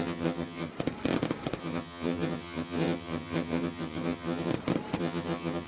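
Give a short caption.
Fireworks finale: a dense, continuous barrage of bangs and crackles.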